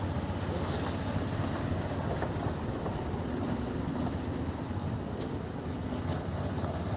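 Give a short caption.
Steady engine and road noise from a small vehicle riding along a street, running evenly without revving.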